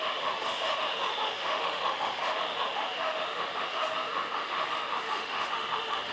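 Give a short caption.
Model train running along the layout track: a steady, fast clatter of its wheels rolling over the rails.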